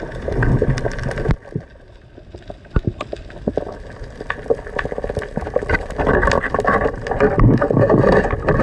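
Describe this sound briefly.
Muffled water sloshing and gurgling, heard through a camera held underwater.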